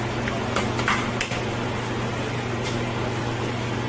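Steady hum of a kitchen ventilation fan, with a few short sharp clicks about a second in.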